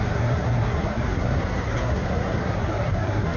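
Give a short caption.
Steady low rumbling outdoor background noise, with a few faint clicks.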